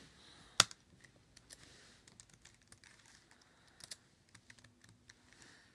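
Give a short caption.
Typing on a laptop keyboard: a run of irregular small key clicks.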